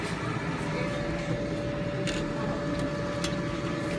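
A steady mechanical hum with a faint steady whine running through it, and a few light clicks of handling about two and a half to three and a half seconds in.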